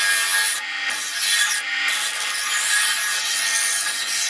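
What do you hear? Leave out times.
Double bench grinder's wheel grinding the steel blade of an old meat axe, reshaping it: a steady rasping hiss that breaks off briefly a few times as the blade comes away from the wheel.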